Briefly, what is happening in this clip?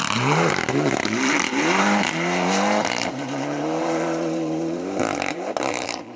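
Mitsubishi Lancer Evolution rally cars' turbocharged four-cylinder engines at full throttle on a gravel stage, pitch climbing and dropping through gear changes.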